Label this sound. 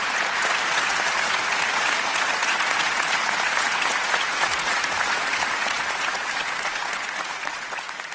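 applause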